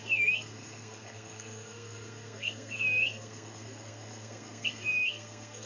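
Pet parrot whistling the same short call three times, about two and a half seconds apart: each is a quick high note followed by a dipping-then-rising whistle. A steady low hum runs underneath.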